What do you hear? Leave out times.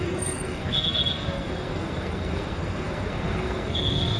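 Street traffic noise from cars driving around a roundabout.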